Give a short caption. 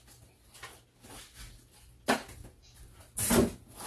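Irregular rustles, taps and clunks of kitchenware and packaging being unpacked and handled.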